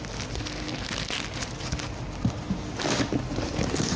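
Packaging being handled and opened: irregular crinkling and rustling of plastic and cardboard, busiest about three seconds in.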